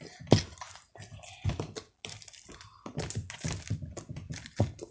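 Scattered handling noises: soft clicks, crinkles and knocks, with sharper knocks about half a second in, near two seconds and near the end.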